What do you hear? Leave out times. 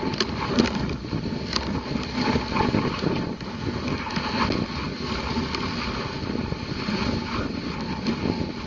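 Dog sled running over a packed snow trail: a steady scraping hiss of the runners on snow, broken by many small knocks and rattles of the sled.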